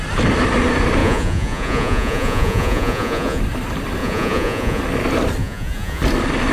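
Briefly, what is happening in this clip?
Mountain bike rolling fast down a packed-dirt trail.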